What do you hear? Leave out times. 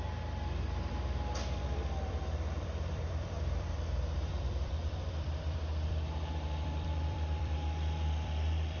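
Heavy diesel engine of a Mitsubishi Fuso tanker truck running with a steady low drone while the truck, unable to make the steep climb, is held on the grade.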